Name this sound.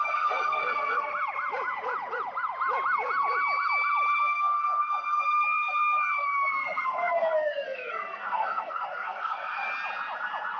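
siren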